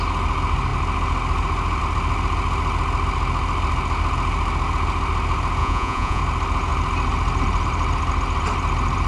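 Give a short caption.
Farm tractor engine running steadily at a constant speed.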